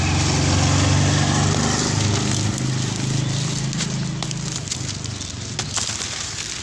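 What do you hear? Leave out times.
Dry, dusty dirt clumps crushed and crumbled by hand, crackling and crunching with several sharp snaps.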